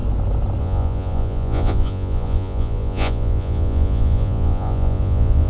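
Car driving at low speed, heard from inside the cabin: a steady low rumble of engine and road noise. A few light clicks come about two seconds in and a sharper click a little past three seconds.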